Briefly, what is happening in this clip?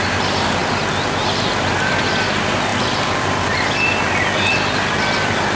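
Steady hiss from the microphone inside a swift nestbox.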